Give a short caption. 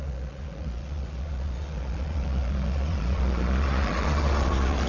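Road traffic: a steady low rumble.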